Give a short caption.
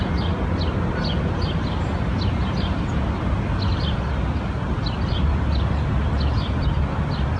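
Canada goose goslings peeping.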